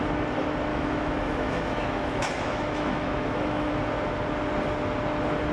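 Steady machinery noise in a large hall with a constant low hum, and one sharp click about two seconds in.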